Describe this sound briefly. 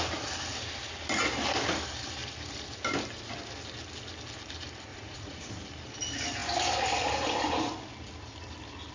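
Metal spatula stirring and scraping chicken curry frying in a metal kadhai, with repeated clattering strokes against the pan over sizzling.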